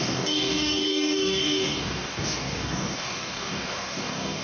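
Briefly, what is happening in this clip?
Road traffic: a motor vehicle running past.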